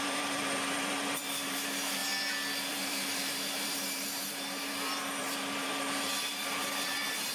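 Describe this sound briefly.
Bosch table saw running steadily, its motor holding a constant hum while small pieces of wood are fed through the blade at an angle with the mitre gauge.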